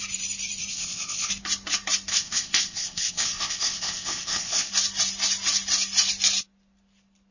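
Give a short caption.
Small steel wire brush scrubbing flaking rust off a rusted serrated knife blade.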